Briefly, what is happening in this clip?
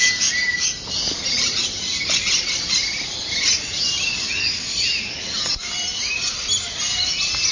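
A flock of free-flying lories and lorikeets calling.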